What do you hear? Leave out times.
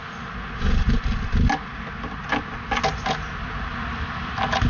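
Irregular taps, scratches and knocks on wood.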